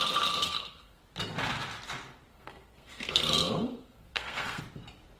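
Roasted cocoa beans spooned from a stainless steel bowl into the steel jug of a kitchen chopper, rattling and clinking in four or five short bursts.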